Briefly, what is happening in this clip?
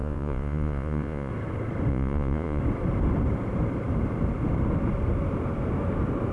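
A motorcycle running on the move, with wind buffeting the microphone and road noise as one steady low rush.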